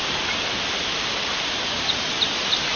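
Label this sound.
nature ambience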